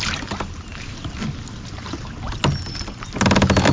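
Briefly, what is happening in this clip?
Kayak paddling and handling sounds: a paddle dipping and splashing in the water, with scattered knocks against the plastic hull, over a low wind rumble on the microphone.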